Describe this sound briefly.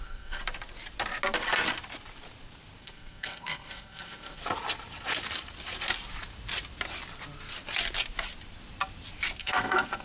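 A machete blade splitting and shaving thin bamboo strips: irregular sharp clicks and scrapes.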